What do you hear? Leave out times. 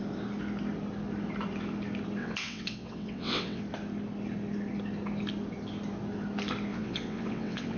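Snow crab leg shells cracked and snapped apart by hand, with wet squishing of the sauce-soaked shell and meat.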